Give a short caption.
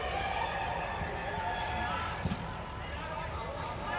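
Indistinct shouts and calls from youth soccer players and spectators, echoing under an inflated sports dome over a steady low rumble.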